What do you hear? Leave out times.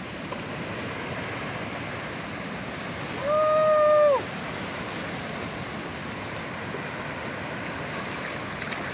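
Shallow ocean surf washing steadily up the beach.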